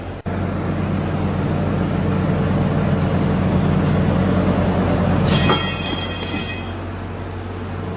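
Hydraulic press with its pump motor running with a steady hum. The sound builds for several seconds, then a brief high metallic squeal comes about two-thirds of the way through before it settles back.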